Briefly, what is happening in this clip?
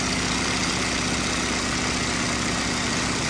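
Boeing Stearman biplane's radial engine and propeller running steadily in flight, heard from the open cockpit with heavy wind rush.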